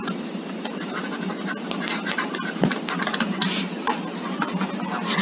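A stylus faintly tapping and scratching on a tablet screen during handwriting, as a string of light irregular clicks and short scratches.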